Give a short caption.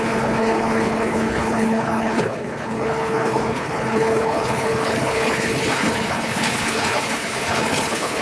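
Scrap baler's hydraulic power unit running with a steady hum of several pitches. Scrap metal clatters into the hopper as the grapple drops its load.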